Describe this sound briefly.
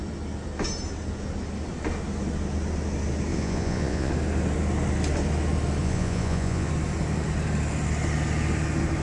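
Pakistan Railways train running on the rails: a steady rumble with scattered sharp clacks of wheels over rail joints.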